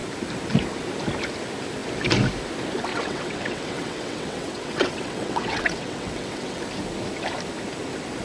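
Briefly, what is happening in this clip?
Small rowboat being rowed with oars in calm water: quiet splashes of the oar blades and of water against the hull.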